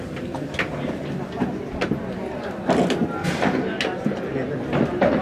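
Padel balls struck with padel rackets during a rally: a series of sharp pops at irregular intervals, over a background of voices.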